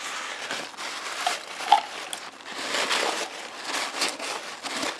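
Paper towel rustling and scraping as it wipes grease and gunk out of a metal air fryer pan, an irregular run of crinkly wipes and scrapes.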